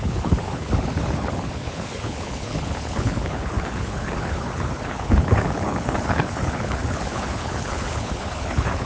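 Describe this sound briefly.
Wind buffeting the microphone: an uneven, gusting rumble with no steady tone.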